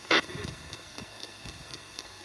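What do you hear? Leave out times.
Ghost box scanning.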